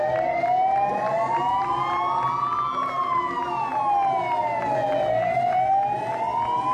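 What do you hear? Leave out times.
Several emergency-vehicle sirens wailing at once from a slow convoy of police cars and a civil-protection pickup.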